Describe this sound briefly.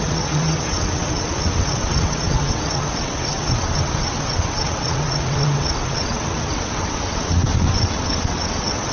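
Insects trilling in a summer prairie field.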